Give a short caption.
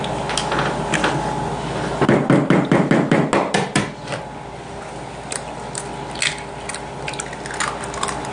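Kitchen sounds as eggs are cracked into a ceramic mixing bowl.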